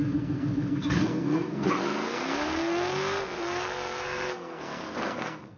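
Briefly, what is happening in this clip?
2002 Ford Mustang GT's 4.6-litre V8, running with its mufflers and catalytic converters deleted behind long-tube headers and an X-pipe, accelerating hard past the camera.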